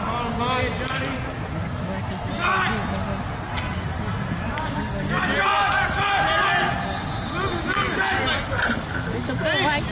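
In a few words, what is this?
voices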